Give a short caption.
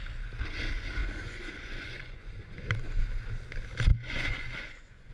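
Snow-sport edges scraping and hissing over packed, groomed snow in swelling waves as the rider turns, with wind buffeting the camera microphone.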